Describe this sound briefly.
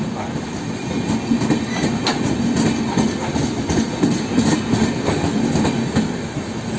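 Humsafar Express passenger coaches rolling past at speed, with a rumble and wheels clacking over rail joints.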